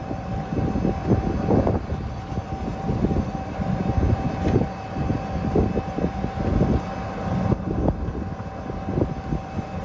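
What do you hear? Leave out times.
Wind buffeting the phone's microphone: a loud, uneven low rumble that keeps gusting up and down, with a faint steady high tone underneath.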